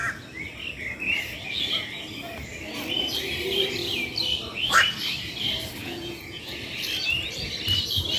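Small birds chirping and twittering in trees, many short calls overlapping. One sharper, louder sound comes about halfway through.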